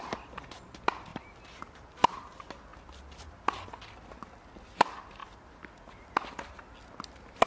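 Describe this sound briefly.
Tennis balls struck by rackets in a baseline rally on a hard court.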